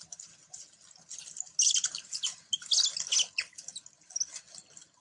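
Dry leaf litter crackling and rustling as monkeys shift and move on it, loudest in the middle, with a few short high chirps.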